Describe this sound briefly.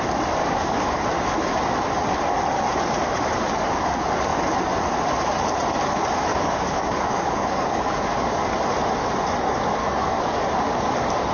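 Steady rushing of water pouring from a fish ladder's outlet over a concrete wall into the sea, an even noise without breaks.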